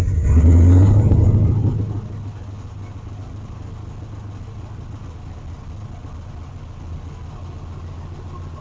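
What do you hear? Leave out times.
Fox-body Mustang's Holley Dominator EFI engine restarted warm: the starter cranks briefly.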